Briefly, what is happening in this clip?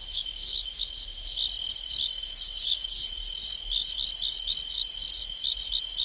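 Crickets chirping in a steady, rapid pulse.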